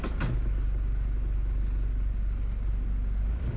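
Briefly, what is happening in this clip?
A sailboat's inboard diesel engine running steadily under way at low speed.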